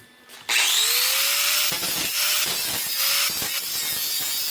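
Electric angle grinder switched on about a second in, whining up to speed, then biting into steel sheet metal in repeated passes as it trims the edge of a tacked-in rust-repair patch panel.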